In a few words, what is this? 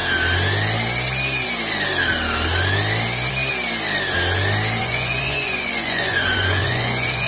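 scooter gearbox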